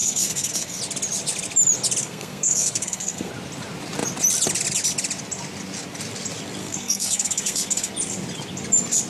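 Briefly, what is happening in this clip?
Hummingbirds chittering.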